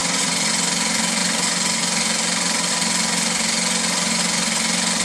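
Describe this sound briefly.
Small Meccano-style toy steam engines (Mamod Mec 1 and SB3 and a Heinemeier vertical-boiler engine) running together on their spirit-fired boilers: a steady mechanical run, an even hiss over a low, constant hum.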